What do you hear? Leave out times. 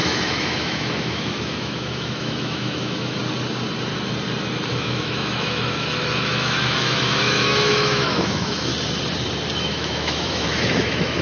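Road traffic: steady car engine and tyre noise, with cars passing.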